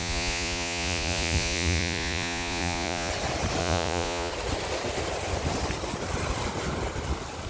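Sea waves washing on the shore, one wash swelling and fading over the middle seconds, with wind rumbling on the microphone.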